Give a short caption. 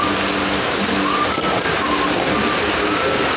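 Wet brinjal slices being lifted out of a steel bowl of water and set down on a clay plate, with dripping, splashing and light clatter, and a few sharp knocks.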